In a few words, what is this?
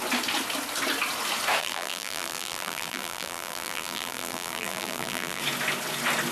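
pouring water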